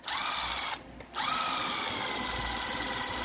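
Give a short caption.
Hitachi 12V cordless driver's motor running free.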